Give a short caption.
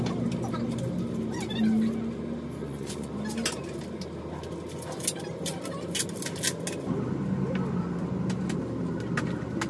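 Groceries and refrigerator parts being handled: scattered clicks and knocks of cartons and plastic being set down and moved, over a steady low background rumble.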